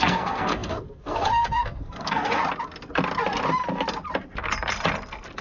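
Anchor chain rattling and clanking as it pays out over a sailboat's bow roller, metal links striking the metal fitting in three runs with short pauses between.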